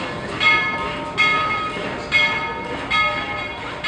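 Steam locomotive's bell ringing steadily, one ringing stroke a little under every second, five in all, as the passenger train pulls slowly away.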